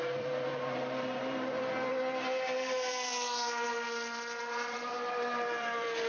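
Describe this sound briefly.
Súper TC2000 touring cars passing one after another at racing speed, their engine notes rising and falling as they approach, change gear and go by. Several cars overlap at times.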